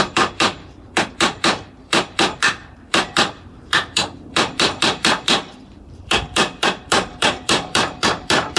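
Claw hammer driving nails into wooden boards: runs of sharp blows, about four a second, broken by short pauses between nails.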